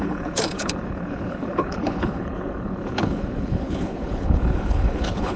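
Scattered sharp clicks and knocks, about six in all, from handling the catch and gear in a small boat, over a steady low rumble that swells briefly near the end.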